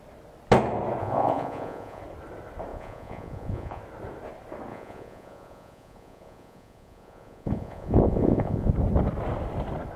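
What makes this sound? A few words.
footsteps in vegetation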